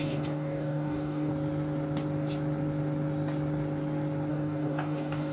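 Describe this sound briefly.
Kitchen knife tapping and scraping on a steel plate while cutting a soft slab of ground lentil paste into pieces: scattered light clicks over a steady low hum.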